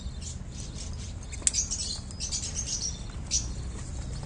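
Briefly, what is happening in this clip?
A flock of budgerigars chirping off and on in short, high calls, with wing flutters, as they feed on soaked black chickpeas. The calls come irregularly throughout.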